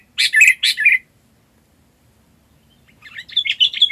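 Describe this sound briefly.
Sooty-headed bulbul calling.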